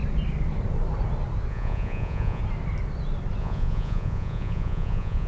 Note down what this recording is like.
ambience at Moorlinse pond, place revisited on a warm spring evening, (Sony PCM D50, DPA 4060)